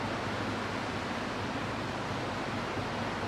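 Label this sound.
crossing bell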